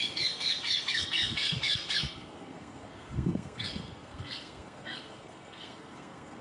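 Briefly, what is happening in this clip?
Rose-ringed parakeet calls.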